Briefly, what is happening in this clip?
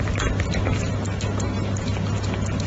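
A cat chewing and lapping wet food from a plate.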